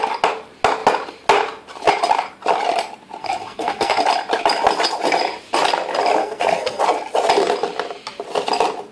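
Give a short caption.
Paper coffee cup with a balloon stretched over its mouth like a drumhead, played with the fingers: irregular taps, flicks and rubs on the rubber and the cup. A steady stream of sharp clicks and knocks runs together with scraping and a recurring mid-pitched hollow tone.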